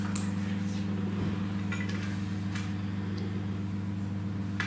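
Steady low electrical hum, with a few faint small clicks and ticks from hands working a plastic IV catheter and tape at a dog's foreleg.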